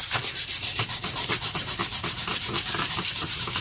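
A cloth painting towel rubbed quickly back and forth over crayon lines on paper, smudging and blending them: a steady run of short scrubbing strokes.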